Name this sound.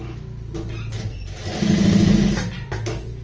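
sewing machine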